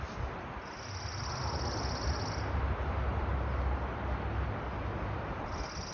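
A high, even trill about two seconds long, heard twice: once about a second in and again near the end, over a low rumble.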